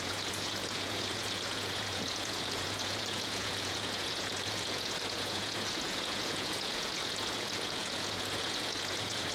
Pl. de la Gare, Houdain, France - Houdain - Pluie
Houdain (Pas-de-Calais)
Premières pluies d'automne.
sur le toit de la terrasse (surface plastique/plexiglass)
ZOOM F3 + Neumann KM 184